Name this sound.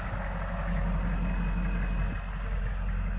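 truck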